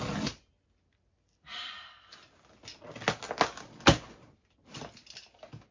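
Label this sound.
box cutter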